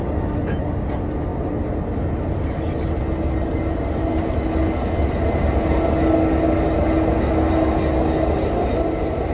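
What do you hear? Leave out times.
Diesel locomotives running light, passing slowly close by: a steady diesel engine drone over a low rumble.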